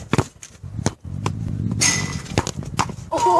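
A football being kicked: several sharp thuds spread over a few seconds, over a rushing noise.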